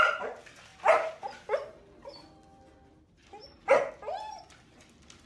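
A small dog barking in short sharp barks, four times, with a brief rising-and-falling call right after the last bark.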